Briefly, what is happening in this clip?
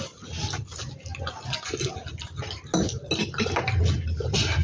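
Close-up chewing and wet mouth sounds of people eating chicken momos and noodles.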